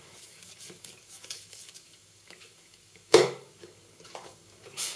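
Cardboard phone box being handled, with soft rustles and a brief scrape as the inner box slides out of its outer sleeve. One sharp knock comes about three seconds in.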